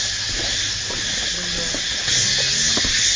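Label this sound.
insects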